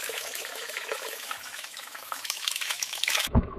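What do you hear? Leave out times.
Water running and splashing in a small garden fish pond and its channel, a steady rushing sound.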